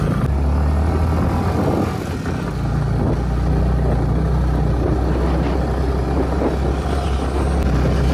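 Motorcycle engine running steadily in low gear with a deep, even hum while riding at low speed. It eases off briefly about two and a half seconds in, then picks up again.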